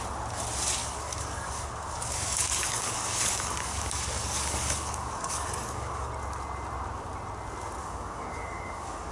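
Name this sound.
plant rustling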